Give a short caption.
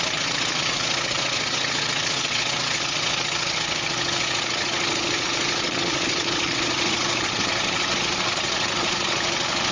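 Salmson radial engine of a replica first Piper Cub running steadily, its propeller turning.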